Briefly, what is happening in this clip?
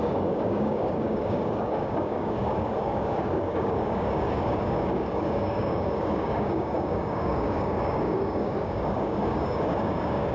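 Yokohama Municipal Subway 3000A car with Mitsubishi GTO-VVVF traction equipment running between stations, heard from inside the car: a steady rumble of wheels and track with a motor whine rising slowly in pitch.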